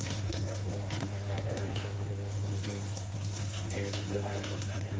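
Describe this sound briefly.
Minced garlic frying in hot vegetable oil in a pan: a steady sizzling hiss with scattered small crackles and pops.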